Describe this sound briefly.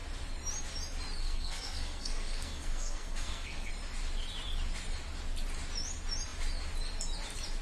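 Small birds chirping in two spells of quick, high chirps, over a steady low hum.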